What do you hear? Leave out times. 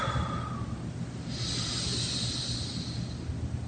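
A person breathing deeply in time with a slow yoga leg lift on hands and knees.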